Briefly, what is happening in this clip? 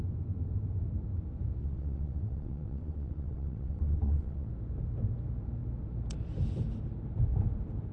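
Steady low rumble.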